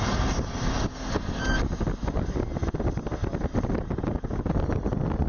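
Steady road and engine rumble of a moving car heard from inside the cabin, with wind buffeting the microphone.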